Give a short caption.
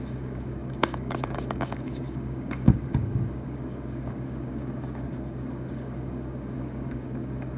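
Scratching and scraping on a graphics card's circuit board at the 6-pin power connector's solder pads.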